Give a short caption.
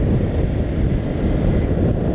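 Steady wind rush over a helmet-mounted camera's microphone on a motorcycle at road speed.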